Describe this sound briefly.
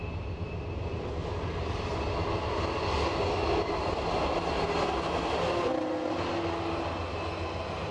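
Diesel locomotives hauling a freight train past, their engines running under load with a thin high whine early on.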